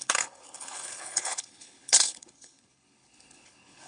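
Hard clicks and clatter from small hard objects being handled on a workbench: a sharp click just after the start, about a second of scraping rattle, then a louder sharp click about two seconds in.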